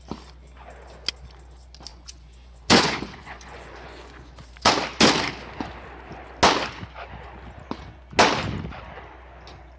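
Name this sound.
shotgun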